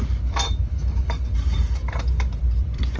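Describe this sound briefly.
Scattered light metallic clicks and small scrapes of a borescope probe being worked through the spark plug hole into a small engine's cylinder.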